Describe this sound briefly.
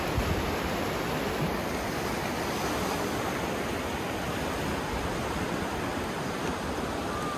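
Indus River in flood, its fast muddy water rushing past in a steady, unbroken noise.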